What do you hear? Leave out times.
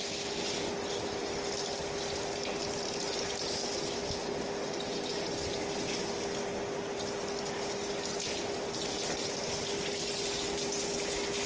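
Water running from a garden hose and splashing on a wet paved floor, under a steady hum.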